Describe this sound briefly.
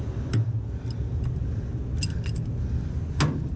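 Ratchet wrench clicking as the starter mounting bolts on a diesel motorcoach are run in.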